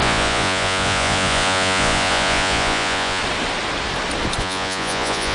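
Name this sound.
surf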